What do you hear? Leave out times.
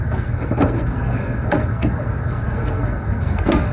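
Scattered small metallic clicks and taps as a loosened bolt on a Ford Mustang's hood hinge is turned out by hand and the hinge is held against the body.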